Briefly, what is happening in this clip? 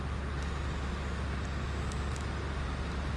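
A steady low hum.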